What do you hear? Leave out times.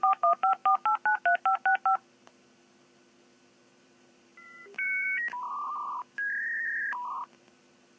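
A 56k dial-up modem connecting: a dial tone, about ten quick touch-tone digits dialed, a pause.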